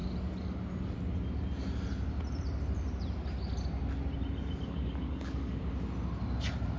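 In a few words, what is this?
vehicle engine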